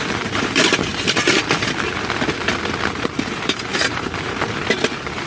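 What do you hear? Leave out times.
Heavy rain drumming steadily on the tent fabric, with scattered sharp clicks and knocks as a small gas canister stove and a metal cooking pot are handled.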